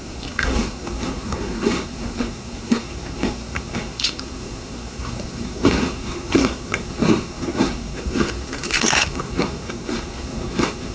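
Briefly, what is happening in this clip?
Someone biting and chewing a crunchy red velvet Oreo sandwich cookie: faint, irregular crisp crunches.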